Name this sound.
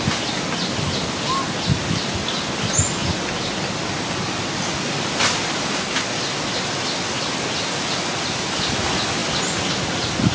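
outdoor ambience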